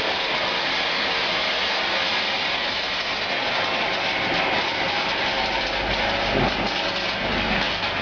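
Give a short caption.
Peanuts tumbling and rattling in the turning drum of a nut roaster, a steady dense rattle over machine running noise.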